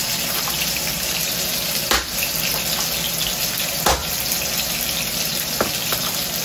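Cleaver chopping raw chicken on a plastic cutting board: two sharp chops about two seconds apart, then a couple of lighter knocks near the end, over a steady hiss.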